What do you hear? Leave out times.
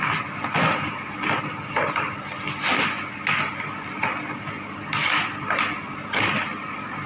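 Packaging of a new toy set being handled and opened: rustling and crackling of cardboard and plastic wrapping.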